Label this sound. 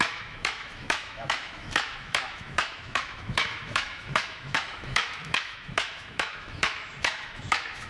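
lathi sticks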